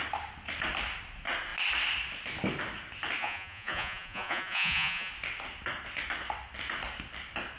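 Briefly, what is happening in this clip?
Table tennis rally: a plastic ball clicking off bats and table in quick succession.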